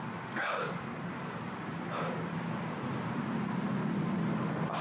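Insects chirping steadily in the background, high and repeating about twice a second, with a few short, breathy exhales from a man reacting to a burning-hot pepper, the loudest about a second in.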